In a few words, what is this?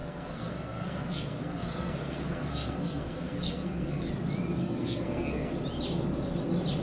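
birds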